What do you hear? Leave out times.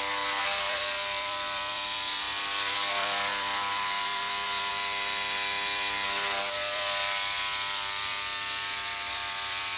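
Electric hair clippers buzzing steadily as they shave a man's head, the hum shifting a little as they move.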